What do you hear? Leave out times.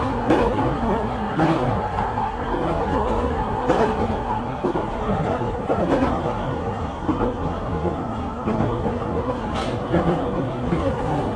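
E501 series electric train's original Siemens GTO VVVF inverter and traction motors, heard from inside the motor car: several whining tones fall slowly and steadily as the train slows under braking. Wheels click irregularly over rail joints.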